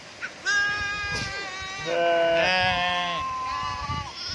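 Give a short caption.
A flock of sheep and goats bleating.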